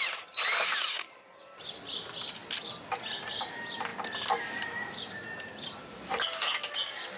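Cordless drill/driver running in two short bursts during the first second or so, driving in the screw that mounts the HID relay harness. Faint clicking and rustling of plastic connectors and wiring follow.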